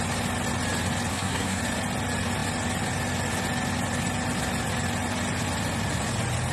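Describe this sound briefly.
Heavy diesel engines of a large Komatsu hydraulic mining excavator and a rigid haul truck running as one steady low drone.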